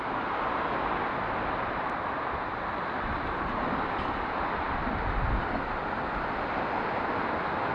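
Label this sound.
road traffic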